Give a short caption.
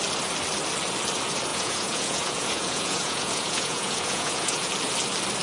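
Steady rain falling, an even wash of drops with no thunder.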